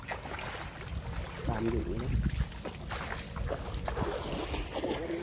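Wading through shallow, muddy marsh water among dense cattails: water sloshing and swishing irregularly with each step, with leaves brushing past.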